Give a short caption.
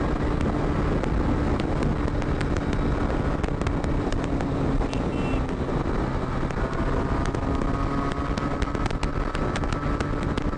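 Motorcycle engine running at steady cruising speed, heard from the rider's seat with wind rush on the microphone.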